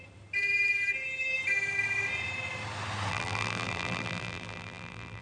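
German two-tone police siren (Martinshorn) alternating between two pitches, then a car's rushing noise swelling and fading away, as the police patrol car arrives.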